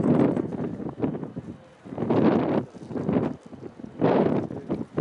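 Aerial firework shells bursting: several booms a second or two apart, each starting sharply and dying away with a rumble.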